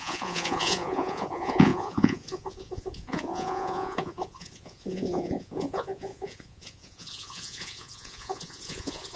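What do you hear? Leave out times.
A flock of chickens clucking, in several separate bouts of calls.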